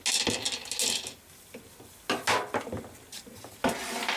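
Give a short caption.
Irregular metal clinks, knocks and short scraping rattles as a nut driver unfastens the handle of a Cold Steel Soldier's Targe buckler, with the loose hardware and the handle knocking against the shield.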